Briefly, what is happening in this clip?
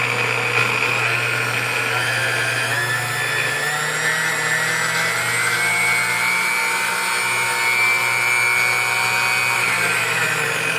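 Sunbeam Mixmaster Model 12 stand mixer's electric motor running for the first time after sitting unused for a long time.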